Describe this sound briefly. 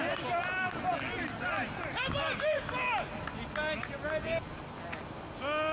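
Football players shouting short calls across the field, many voices overlapping, with a few sharp claps or knocks among them.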